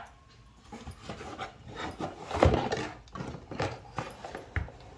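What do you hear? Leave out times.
Cardboard packaging and plastic juicer parts being handled while unboxing.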